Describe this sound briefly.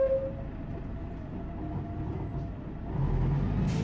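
Scania single-deck bus's diesel engine heard from inside the saloon, working through the gears with its pitch rising and falling.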